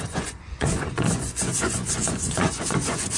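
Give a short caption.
Wire brush scrubbing scaly rust off a cast iron cornbread pan in quick, rough strokes.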